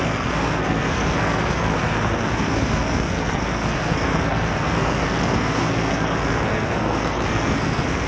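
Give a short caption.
Legal Eagle ultralight's flat-twin engine and wooden propeller running steadily in flight at an even pitch, under a constant rush of wind noise.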